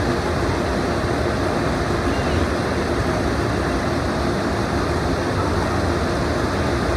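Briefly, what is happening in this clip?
Steady rush of running water with a faint steady hum under it.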